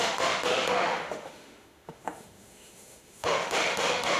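A hammer knocking wooden plant-stand uprights down into their triangle connectors: a quick run of blows, a single knock, then a second quick run of blows starting about three and a half seconds in.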